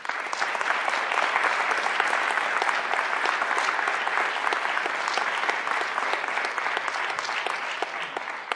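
Audience applauding. The clapping starts just after the opening, swells within about a second, holds steady and dies away near the end.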